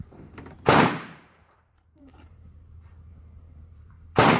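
Two gunshots about three and a half seconds apart, each a sharp crack with a short echoing tail. Faint handling clicks between them.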